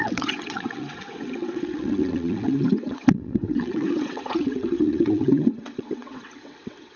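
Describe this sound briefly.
Muffled underwater sound recorded in a pool: water churning and bubbling from swimmers' fins.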